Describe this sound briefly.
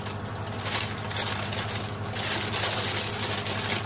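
Parchment paper crinkling and rustling as a baked flatbread is lifted on it off a metal oven tray.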